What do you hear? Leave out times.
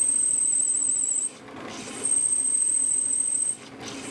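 Diamond-coated core bit on a drill press, running at 850 rpm, cutting into water-cooled jade in short pecks.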